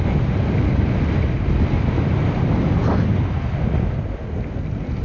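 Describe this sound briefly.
Strong wind buffeting the microphone of a helmet camera, a steady low rumble.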